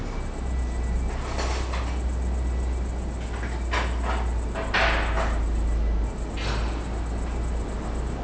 Köln, Maastrichter Str., backyard balcony - grille
lonely late summer cricket, backyard abmience